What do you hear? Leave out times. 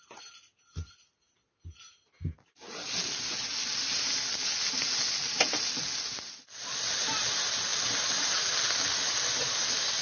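Diced potatoes and onions sizzling loudly as they fry in a cast-iron skillet, being stirred.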